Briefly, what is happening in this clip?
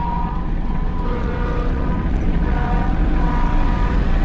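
Mahindra 1626 compact tractor's diesel engine running steadily under load, with a whine that rises and falls as the backhoe hydraulics are worked.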